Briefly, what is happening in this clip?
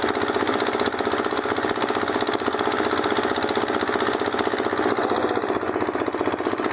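Heavy water gushing from a tube-well outlet pipe and splashing into a concrete tank, with a fast, steady mechanical knocking underneath.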